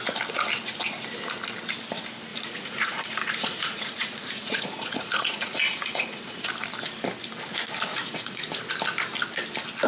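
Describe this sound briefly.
Boston Terrier eating soft mashed fish meal from a stainless steel bowl: faint, irregular wet chewing and licking with many small clicks.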